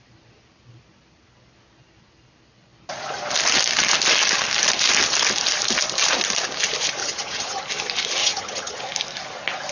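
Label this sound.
paper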